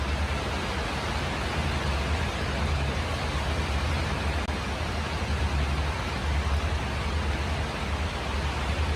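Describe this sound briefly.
Steady rain falling on a tin roof, an even hiss with a low rumble underneath.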